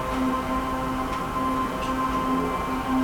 recorded through the kitchen window. children play war outside and Phill Niblock CD is playing in my room. drone and toy guns